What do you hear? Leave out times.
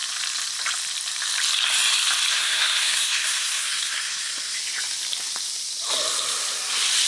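Thick steak sizzling hard in a hot frying pan over a wood fire, a steady loud hiss of searing fat and juices that swells several times as the meat is moved and turned onto its edge.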